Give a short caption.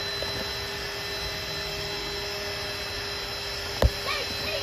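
Small electric air pump running with a steady hum, blowing air into an inflatable paddling pool.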